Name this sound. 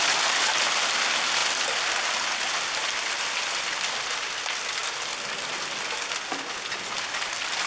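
hailstorm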